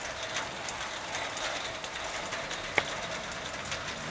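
Sturmey-Archer three-speed rear hub of a 1946 Raleigh bicycle ticking as the wheel spins freely, its pawls clicking at about two to three ticks a second. One sharper click comes about three seconds in.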